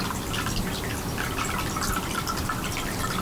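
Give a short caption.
A light gray tabby cat licking its fur while grooming: faint, irregular wet clicks of the tongue.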